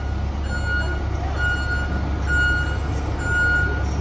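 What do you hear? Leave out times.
Fire department aerial ladder truck's diesel engine running steadily as it backs into the station bay.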